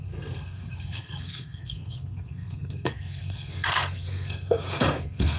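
Salt poured from a small bowl trickles into a clay mortar. Then a pestle knocks against the mortar several times as the pounding of chillies, ginger and spices into a paste begins. A low steady hum runs underneath.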